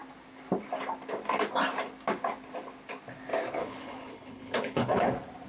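Knocks, clicks and rustling as things are handled and set down on a table, with the loudest thump about four and a half seconds in, over a faint steady hum.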